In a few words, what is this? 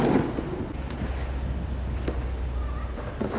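snow shovel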